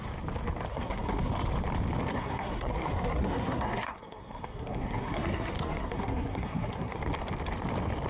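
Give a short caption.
Trek Slash 8 mountain bike riding down a rocky dirt singletrack: knobby tyres rolling over dirt and stones, with the rattle of the bike. The noise stays steady for most of the time.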